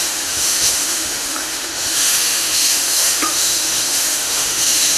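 Crushed boiled potatoes sizzling in hot oil with a garlic and paprika sofrito as a spatula stirs them around a stainless steel pot. The sizzle swells and fades each time the potatoes are turned.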